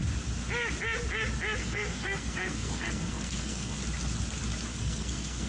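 A duck quacking: a run of about eight quacks in quick succession over some two and a half seconds, each fainter and shorter than the last, over a steady low rumble.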